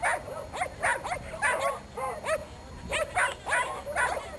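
A dog barking over and over in quick succession, about three barks a second without a break.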